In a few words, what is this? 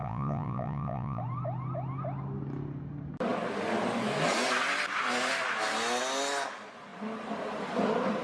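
police siren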